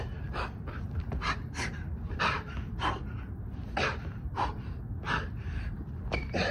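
A man breathing hard from the exertion of burpees: about a dozen short, sharp gasping breaths, roughly one every half second to a second.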